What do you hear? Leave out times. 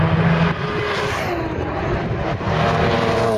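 Racing cars driving past at speed, several in turn, their engine notes rising and falling as they pass and shift gear.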